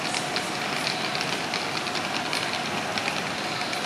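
Busy train-station platform ambience: a crowd walking past, with many quick footsteps and suitcase-wheel clicks over a steady din, and a faint steady hum throughout.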